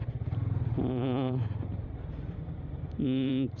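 Yamaha motorcycle engine running steadily at low riding speed, a low hum throughout. A man's voice comes over it briefly twice, about a second in and near the end.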